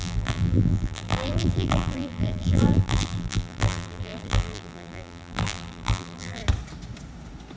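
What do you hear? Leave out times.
A ball being dribbled on a concrete driveway in a game of one-on-one.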